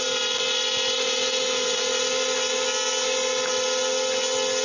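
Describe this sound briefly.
QAV250 mini quadcopter's brushless motors and propellers whining steadily as it hovers, the pitch holding nearly constant.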